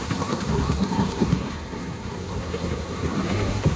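Hornby OO gauge model steam locomotive running along the track under its own power: a steady motor-and-wheel rumble with faint rattling, from a brand-new loco being run in.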